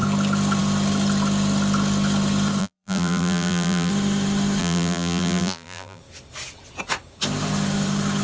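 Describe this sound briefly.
After some clicks and knocks as the portafilter is locked in and a cup set down.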